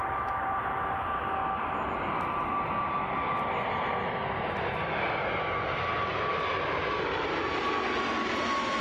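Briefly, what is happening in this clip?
Airbus A380's four turbofan engines at take-off power as it climbs out overhead.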